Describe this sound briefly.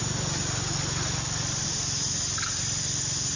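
Outdoor background ambience.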